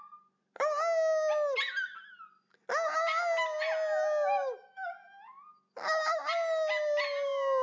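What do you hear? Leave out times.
Italian Greyhound puppy howling.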